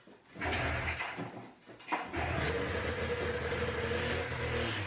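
A 1993 Polaris Indy XLT's three-cylinder two-stroke engine is pull-started and catches about half a second in, firing on carb cleaner sprayed into its carburetors. It falls off briefly about two seconds in, then picks up and runs steadily for about three seconds, smoking.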